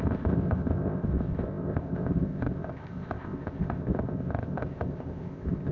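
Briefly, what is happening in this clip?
Wind buffeting the microphone in a steady low rumble, with many faint rapid ticks running through it.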